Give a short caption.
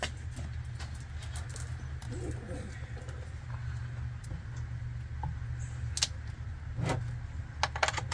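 Small metal clinks and taps of a bolt and a battery cable's ring lug being handled and fitted onto a lithium battery's terminal.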